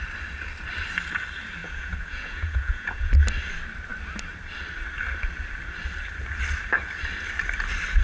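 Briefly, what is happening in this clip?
Hockey skate blades scraping and gliding over rough outdoor pond ice in a steady hiss, with a low rumble that comes and goes. Several sharp clicks of hockey sticks striking the puck and ice.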